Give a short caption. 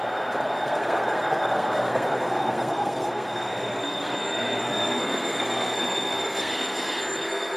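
Electric tram pulling in along a platform.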